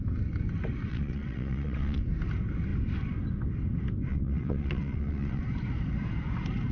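Wind buffeting the microphone in a steady low rumble on open water, with a few faint ticks over it.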